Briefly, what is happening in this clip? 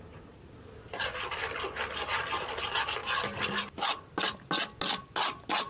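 Spices being mixed by hand in a large stainless-steel bowl.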